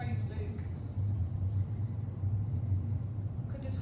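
A steady, deep background hum, with a few soft spoken words at the very start.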